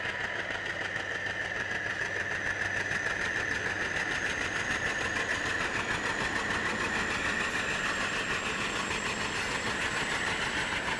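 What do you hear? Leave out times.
ALCO WDM3D diesel locomotive working hard as it pulls a passenger train away, with a high whine that rises slowly in pitch as it gathers speed.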